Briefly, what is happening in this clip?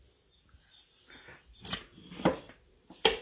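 Blender jar and lid being handled on the stopped blender's motor base: five or six separate sharp knocks and clunks as the lid is worked off and the jar is lifted from the base.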